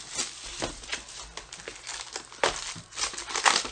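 Trading card box and foil card packs being handled and opened: crinkling foil wrappers and rubbing cardboard in irregular rustles, loudest about two and a half and three and a half seconds in.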